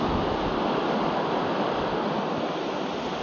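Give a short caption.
Fast, shallow mountain river rushing over a stony bed and through rapids: a steady, even rush of water.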